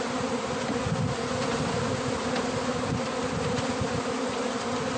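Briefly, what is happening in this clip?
Honeybees buzzing in a steady hum as a package colony is shaken out into a hive body.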